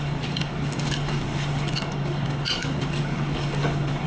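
Light clicks and taps of plastic and metal parts being handled as a metal end cap is pulled off a massage roller handpiece, with one sharper click about two-thirds of the way through. A steady low hum runs underneath.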